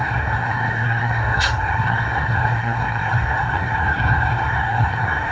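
Steady background hum, with one sharp click about one and a half seconds in.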